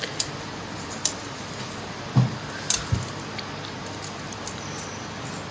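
Steady background hiss with a few light clicks and two dull knocks about two and a half seconds in, like hands and objects bumping a countertop.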